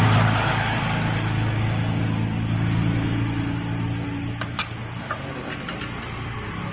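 A motor vehicle engine running steadily, its hum fading away over the second half, with a few light clicks near the end.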